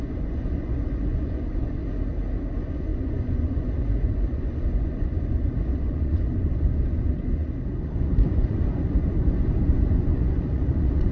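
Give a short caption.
Vehicle driving on a snow-covered road.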